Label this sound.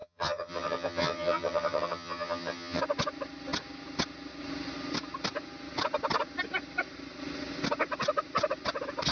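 nail gun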